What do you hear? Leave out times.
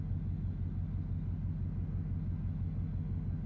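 Steady low rumble of a container ship's engines heard on board, with a fast, even pulsing.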